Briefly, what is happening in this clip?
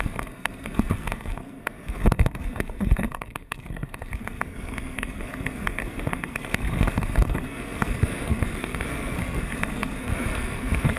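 Snowboard sliding fast over packed, rutted snow: a continuous rough scraping of the board on the snow, with wind buffeting the camera's microphone and a few sharp knocks as the board hits bumps.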